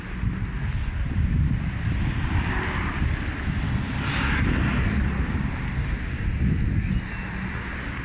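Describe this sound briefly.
City street traffic heard while walking along the footpath, with wind noise on the microphone.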